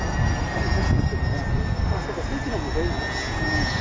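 A twin-engine Cessna 310 passing overhead, its engines giving a steady drone with a high whine, with faint voices talking in the middle and a low rumble underneath.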